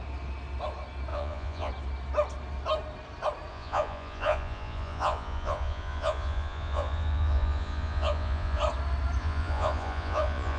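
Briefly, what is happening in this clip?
Class 66 diesel locomotive's two-stroke V12 engine rumbling.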